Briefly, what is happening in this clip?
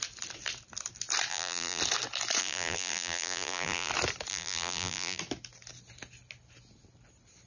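A foil Magic.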